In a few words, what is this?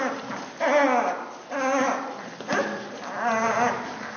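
puppy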